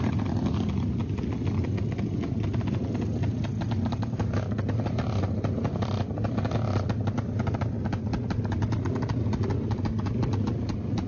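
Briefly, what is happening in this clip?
Motorcycle engines running loud and steady through aftermarket BSS exhaust silencers.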